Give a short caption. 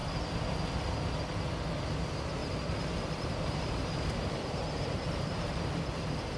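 Cabin noise of a 1992 Mercedes-Benz 350GD at highway speed, around 120 km/h: the steady drone of its 3.5-litre turbo-diesel straight-six mixed with road and wind noise, strongest in the low end, with a thin steady high whine over it.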